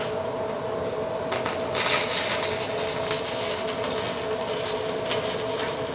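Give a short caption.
Stick-welding arc of a Zeller 480 aluminium-silicon electrode burning on aluminium plates as a corner joint is welded.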